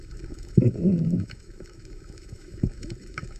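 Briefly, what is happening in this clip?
Water sloshing and bubbling as heard by a camera underwater.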